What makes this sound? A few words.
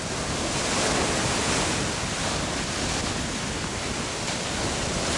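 ocean surf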